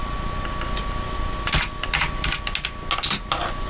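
Computer keyboard being typed on: a quick run of about ten keystrokes, starting a little under two seconds in.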